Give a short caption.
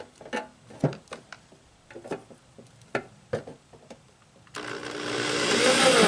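Cordless drill driving a screw through the heater's wall box into the stud. A few light clicks and taps come first as the screw is set.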